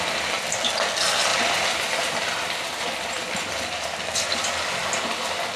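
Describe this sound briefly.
Sabudana and potato pakoda batter sizzling in hot oil on a low flame.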